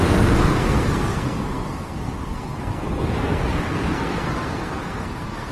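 Ocean waves washing on a shore: the surf is loudest at first, then fades away and stays quieter for the rest.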